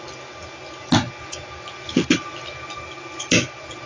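Beyblade spinning tops being handled after a battle, giving a few sharp plastic clicks and knocks about a second apart.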